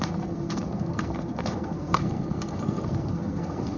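Footsteps on an asphalt path, about two steps a second, over a low steady hum.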